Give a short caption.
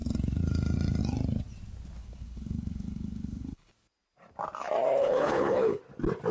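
Big cat growling: three long, low growls.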